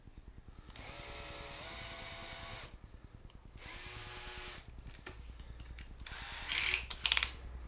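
Cordless drill boring a hole in an empty glass rum bottle, run in two short bursts: a long one and then a shorter one, its motor whine rising and then holding steady. Near the end, a brief, louder rattle of clicks.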